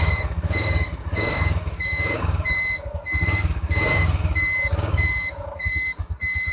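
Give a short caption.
Motorcycle turn-signal beeper sounding in time with the flasher relay.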